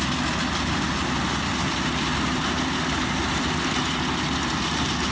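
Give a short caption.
Kaset Phattana rice combine harvester with a Hino 195 turbo diesel engine, running steadily while it harvests.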